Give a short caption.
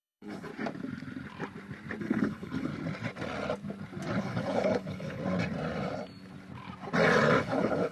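Brown bear growling and roaring.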